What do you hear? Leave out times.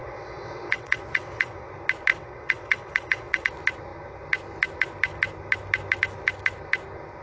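A phone's on-screen keyboard clicking with each key press as a search is typed.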